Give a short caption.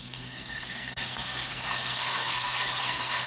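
Shrimp and minced garlic sizzling in olive oil in a nonstick frying pan while being stir-fried with a wooden spoon.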